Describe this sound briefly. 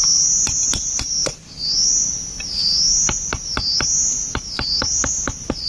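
Machete blade chopping and notching a bamboo stick against a wooden log.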